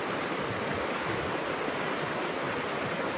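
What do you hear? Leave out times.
The Cimarron River, a fast mountain river, rushing over rocks and through rapids in a steady wash of water noise.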